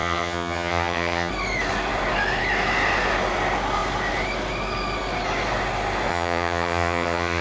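Hot air rework station blowing on an iPhone 6 logic board: a steady rushing hiss with a whistle that wavers up and down during the first half, dropping away near the end. It is heating the metal shield over the baseband CPU to melt its solder so the shield can be lifted off.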